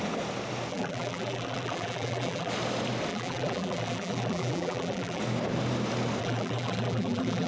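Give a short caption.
Outboard motor of a center-console boat running as it crosses choppy inlet waves, under a steady hiss of surf, spray and wind on the microphone.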